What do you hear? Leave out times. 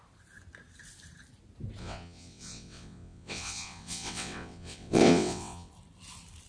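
Snap-lid plastic containers clicking open.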